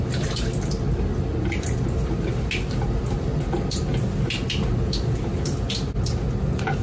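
Water running from a bathroom sink tap, with irregular splashes and drips as water is splashed onto the face during face washing.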